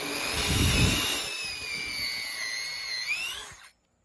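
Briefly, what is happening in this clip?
Festool cordless drill boring pilot holes into a wooden post through the holes of a steel post bracket. It runs in four bursts.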